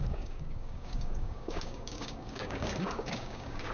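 Rustle of a handheld camera being carried, with footsteps and scattered knocks and clicks.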